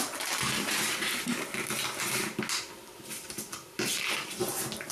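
Origami paper being folded and its crease pressed flat by fingers: irregular crinkles, rustles and small taps, with a louder rustle about four seconds in.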